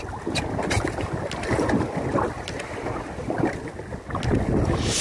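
Wind on the microphone and water moving against a small outrigger boat at sea, with scattered light knocks and clicks as a fisherman handles his handline gear, and a brief hiss near the end.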